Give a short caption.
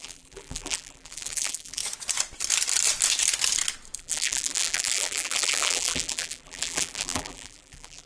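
Trading card pack wrappers being torn open and crinkled by hand, in several bouts of crackling with quieter gaps between.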